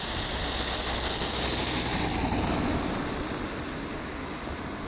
Sound effects > Vehicles
tampere car5
automobile, vehicle, car